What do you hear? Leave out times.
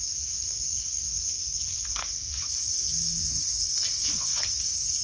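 Steady high-pitched insect chirring, with scattered soft swishes and splashes of bare feet wading through wet rice seedlings and shallow water.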